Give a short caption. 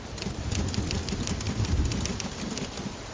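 Steady rain with rolling thunder rumbling underneath.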